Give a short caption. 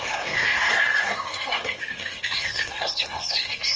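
Chickens clucking and calling.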